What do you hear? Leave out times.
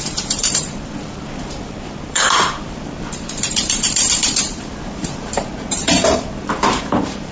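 A fine-mesh metal sieve being shaken and tapped to sift flour: quick rattling ticks in two bursts, with a couple of single knocks between them.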